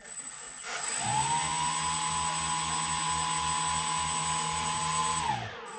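The twin Turnigy 2826 2200kv brushless motors of a Nano Drak 28 flying wing spin their props up together on the bench. They hold a steady whine with a slow pulsing beat from the two motors turning at slightly different speeds, then spool down near the end. They are driven by bidirectional ESCs and run counter-rotating.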